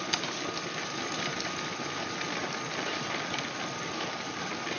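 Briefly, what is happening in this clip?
Lego City toy train's small electric motor running steadily with a whirring and a thin high whine, heard up close from on board, with occasional light clicks as the wheels pass plastic track joints.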